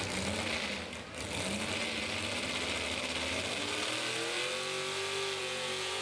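Supercharged engine of a modified 4x4 pulling truck being revved: two short blips, then the revs climb and hold high and steady as the truck starts its pull.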